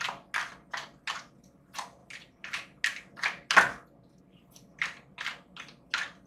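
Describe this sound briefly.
Deck of tarot cards being shuffled in the hands.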